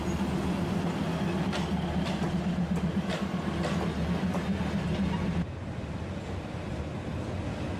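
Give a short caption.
Diesel railcar train running slowly along a station track, its engine droning steadily while the wheels click over the rail joints.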